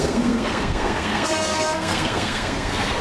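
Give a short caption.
Indian Railways express train hauled by an electric locomotive passing at speed.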